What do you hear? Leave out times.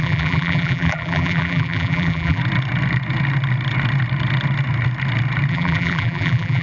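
Steady rumble and vibration picked up by a camera mounted at a bicycle wheel's quick-release skewer while riding.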